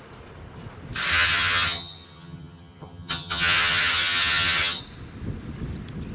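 Ratchet spanner clicking in two runs, the second longer, tightening a scaffold coupler.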